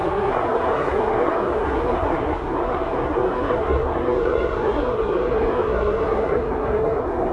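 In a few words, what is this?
jet engine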